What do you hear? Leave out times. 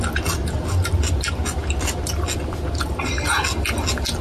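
Close-miked chewing and crunching of raw cucumber slices, with many quick sharp wet mouth clicks. A steady low hum runs underneath.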